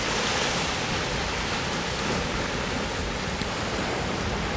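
Ocean surf washing in over a sandy, rocky shore: a steady rush of breaking and receding waves.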